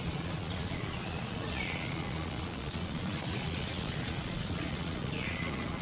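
Forest ambience: a steady high-pitched hiss over a low rumble, with a few faint falling chirps. Two sharp clicks come about half a second apart near the middle.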